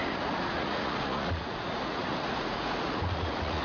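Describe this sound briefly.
Ocean surf breaking and washing through the shallows, a steady rush of noise, with a few brief low thumps scattered through it.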